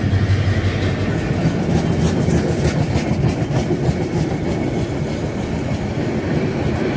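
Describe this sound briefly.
Bangladesh Railway diesel locomotive passing at the head of an intercity passenger train.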